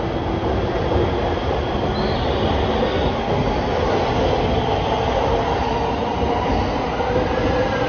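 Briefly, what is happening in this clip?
JR 285 series Sunrise Izumo/Seto electric sleeper train pulling out of the platform close by and picking up speed, with the running noise of its cars and wheels.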